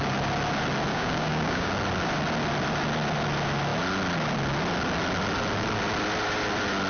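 An off-road vehicle's engine running, very loud, over a dense rumble of noise; its revs dip and rise again about halfway through.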